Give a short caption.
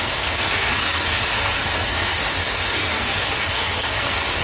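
Beef and chopped tomatoes sizzling in a frying pan, a steady, even hiss, with fish sauce just poured into the pan.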